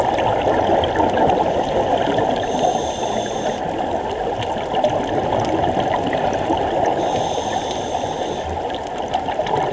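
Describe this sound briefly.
Muffled underwater sound heard through a GoPro's waterproof housing: a steady dull rush of moving water and scuba divers' bubbles.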